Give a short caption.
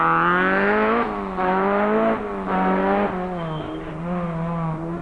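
Rally car engine revving hard through the gears.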